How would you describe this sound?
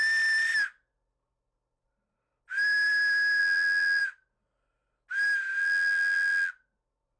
Sound effects > Objects / House appliances
WHSTMech-Blue Snowball Microphone, CU Steam Train Whistle, Acme Windmaster Nicholas Judy TDC
A steam train whistle. Simulated using an Acme Windmaster.
train, Blue-brand, acme-windmaster